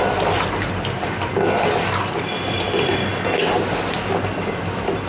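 Raw mudfish being mixed by hand in marinade in a steel pan: wet squishing and the fish slapping against the metal, coming irregularly every second or so.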